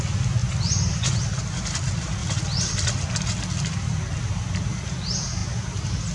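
Outdoor ambience: a steady low rumble, with a short high rising chirp three times, about two seconds apart, and a few faint clicks.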